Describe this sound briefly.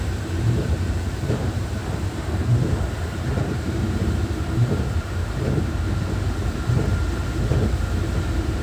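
KSRTC bus driving on the road: a steady low rumble of engine and road noise with frequent irregular thumps over bumps, and a faint high whine that drifts slowly lower.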